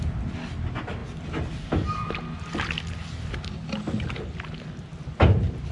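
Aluminium pressure canner pot being scrubbed with a scrub pad and turned in a galvanized tub of soapy water: water sloshing with irregular scrapes and knocks, and two heavier thumps near the end.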